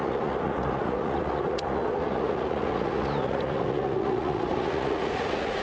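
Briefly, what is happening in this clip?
F-16 fighter jet engine noise after takeoff: a loud, steady roar of jet blast that holds an even level as the jet climbs away.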